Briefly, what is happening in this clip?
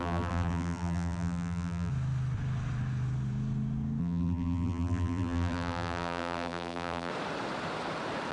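BMW 540i (E34) 4.0-litre V8 engine pulling hard, its revs climbing steadily and falling back several times through the run, over tyre and road noise.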